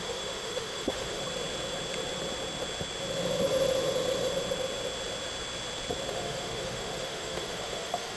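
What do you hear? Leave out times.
Underwater sound of a scuba diver breathing.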